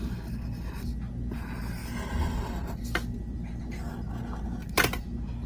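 Mechanical pencil lead scratching faintly on paper as long wavy lines are drawn, with a short sharp click about halfway through and a louder one near the end.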